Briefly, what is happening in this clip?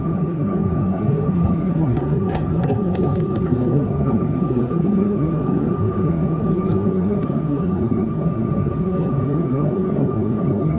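Steady cabin rumble of a Bombardier CRJ-200 being pushed back before engine start.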